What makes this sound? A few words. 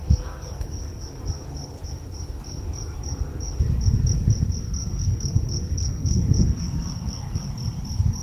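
cricket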